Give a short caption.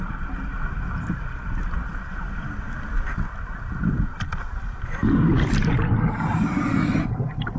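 Scuba diver breathing underwater through a regulator.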